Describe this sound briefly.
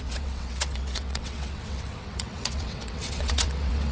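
Irregular light metallic clicks and taps as a socket wrench and bolts are handled on a Nissan Leaf battery module, over a steady low rumble.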